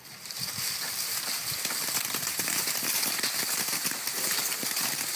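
American persimmon tree being shaken: a dense, irregular shower of crackling and pattering as ripe fruit drops through the branches onto dry leaves and grass, with one sharper knock near the end.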